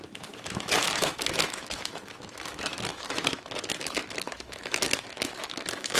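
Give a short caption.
Chip bag crinkling and rustling in irregular, crackly bursts as a Giant Schnauzer works her head around inside it.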